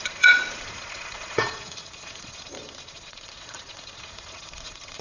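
Metal kitchen tongs clink sharply with a brief ring as braised chicken drumsticks are lifted onto a plate, followed by a lighter tap about a second later and a soft knock near the end. Under it, the thickened sauce left in the pan sizzles faintly.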